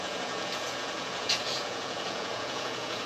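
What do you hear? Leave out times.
Steady hum of an electric machine motor running.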